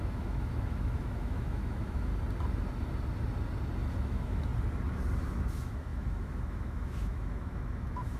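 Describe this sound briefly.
Steady low rumble inside a car's cabin. Over it come short high touchscreen beeps from the head unit.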